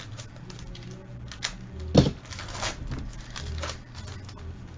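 Foil trading-card pack wrapper being torn open and crinkled by gloved hands, a run of scattered crackles with a sharper crackle about two seconds in.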